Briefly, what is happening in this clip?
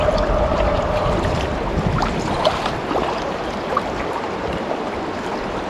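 Shallow river running over stones close to the microphone: a steady rush and babble of water.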